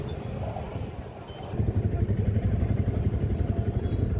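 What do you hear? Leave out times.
Motor vehicle running on the road.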